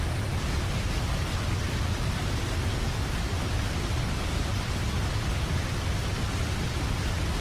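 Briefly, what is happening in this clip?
Waterfall: a steady, unbroken rush of falling water, heaviest in a deep low rumble.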